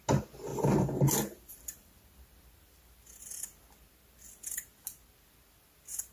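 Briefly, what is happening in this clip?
Cotton fabric pieces rustling in short bursts as they are handled and opened out. Scattered clicks and light knocks come from tools and a pressing board set down on a cutting mat.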